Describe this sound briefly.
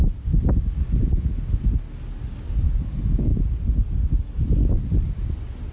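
Wind buffeting a phone's microphone.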